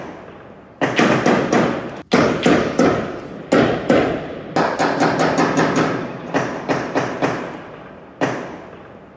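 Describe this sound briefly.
Semi-automatic rifle gunfire.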